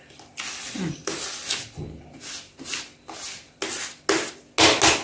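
Mouth sounds of eating: chewing and lip smacking in a string of short noisy bursts, the loudest near the end, with a brief falling hum about a second in.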